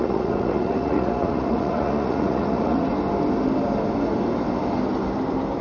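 Electric multiple unit at the platform giving a steady hum, with a faint motor tone coming in near the end as it begins to move off.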